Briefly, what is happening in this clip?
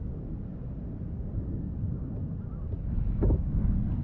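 Wind buffeting the microphone: an uneven low rumble, with a few faint brief sounds over it.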